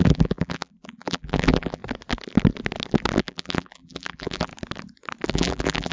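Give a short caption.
Glue stick rubbed and dabbed on cling film stretched over a microphone grille, close up: sticky crackling in uneven strokes.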